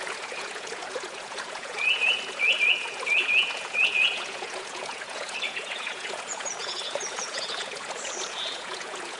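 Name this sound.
sparrow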